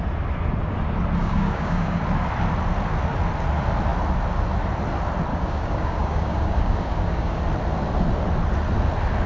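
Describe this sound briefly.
Steady road traffic noise from passing motor vehicles, with a continuous low rumble.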